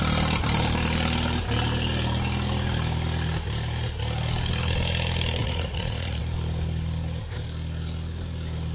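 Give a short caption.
Massey-Harris Pony tractor's small four-cylinder flathead petrol engine idling steadily.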